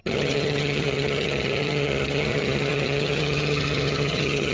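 Trials motorcycle engine idling steadily, after a very short cut-out near the start.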